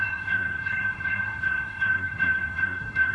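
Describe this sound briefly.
Norfolk Southern diesel locomotive's air horn blowing one long chord as it passes close.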